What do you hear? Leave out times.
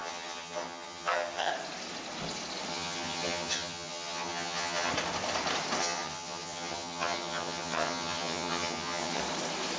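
Diced celery sizzling in oil in a nonstick skillet, stirred with a wooden spatula that knocks and scrapes against the pan now and then.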